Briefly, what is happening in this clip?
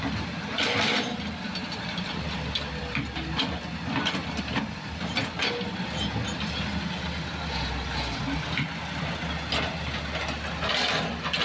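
Diesel engines of a Hitachi excavator and dump trucks running steadily with a low rumble. Short knocks and hisses come now and then.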